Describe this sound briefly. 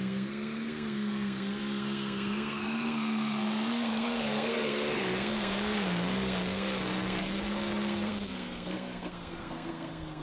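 John Deere Pro Farm pulling tractor's diesel engine at full power through a pull.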